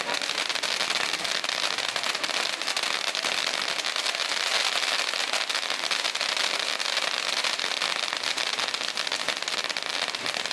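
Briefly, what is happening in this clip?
Castillo fireworks fountains hissing and crackling steadily, with a dense run of rapid pops.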